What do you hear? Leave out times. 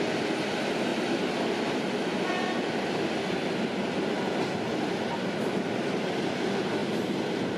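Suburban electric multiple-unit train passing close by.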